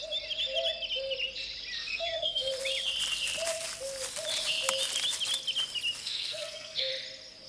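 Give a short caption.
Nature ambience: birds chirping over a steady high insect trill.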